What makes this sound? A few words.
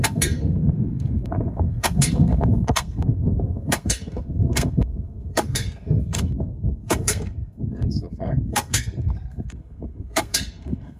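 air rifle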